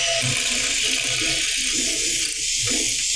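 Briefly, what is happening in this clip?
Cordless drill running under load, drilling out old rivets in the Jeep's sheet-metal rear quarter panel.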